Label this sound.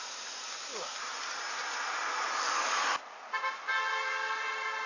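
traffic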